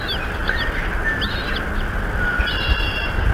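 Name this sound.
bird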